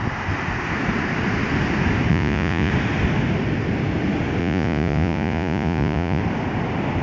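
Ocean surf breaking on the beach, a steady wash of waves with wind rumbling on the microphone.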